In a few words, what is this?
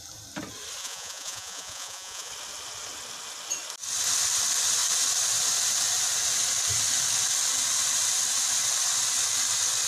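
frying food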